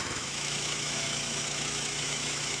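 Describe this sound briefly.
Woodland Mills HM122 portable bandsaw mill running steadily, its gas engine under load as the band blade cuts through a pine log.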